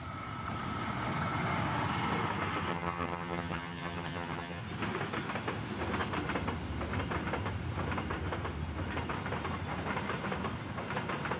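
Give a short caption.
A CC 201 diesel-electric locomotive (GE U20C) hauls a long container freight train close past.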